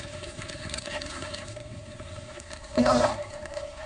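Hot water with shredded radish pouring from a steel bowl through a wire-mesh sieve into a clay basin, over a steady low hum. A short, louder sound breaks in about three seconds in.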